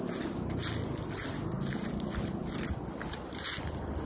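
Footsteps crunching through dry fallen leaves, a short crunch about twice a second, over a steady low rumble.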